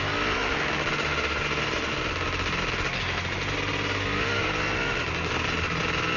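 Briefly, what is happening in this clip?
Dirt-bike engine running along a trail, its pitch rising and falling with the throttle.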